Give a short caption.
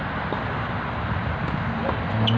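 Tennis balls struck by rackets during a rally: a few sharp pops.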